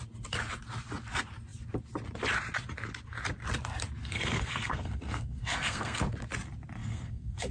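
Rustling and crinkling of paper and packaging being handled, in irregular bursts, with one sharper crackle about two-thirds of the way through.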